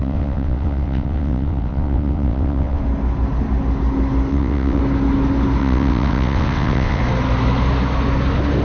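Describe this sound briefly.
Intercity coach's diesel engine running as the coach drives off across a dirt yard.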